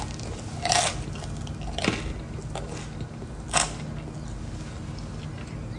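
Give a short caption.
Biting into and chewing a slice of crisp toast.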